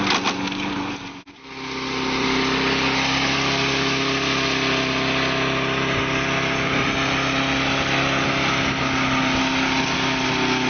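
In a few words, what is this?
lawnmower engine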